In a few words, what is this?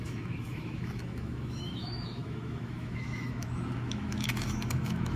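flashlight cap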